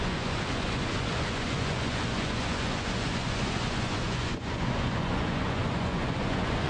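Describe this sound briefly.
Floodwater released through two opened dam shutters pouring down the concrete spillway: a loud, steady rush of water.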